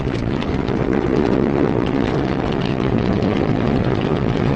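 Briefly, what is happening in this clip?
Automatic tunnel car wash heard from inside the car's cabin: water spray and soft-cloth brushes scrubbing the windshield and body, muffled through the glass, over a steady low hum.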